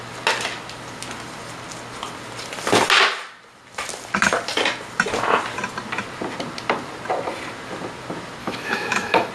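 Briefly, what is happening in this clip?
Scattered clicks, knocks and clatter of small hard plastic items being handled.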